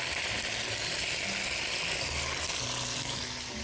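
Thin strips of chicken sizzling steadily in hot oil in a wok, searing just after being dropped in. The sizzle eases slightly near the end.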